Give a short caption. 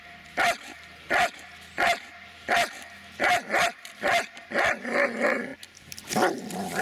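Dobermann barking over and over in sharp, evenly paced barks, often in quick pairs, about thirty in all.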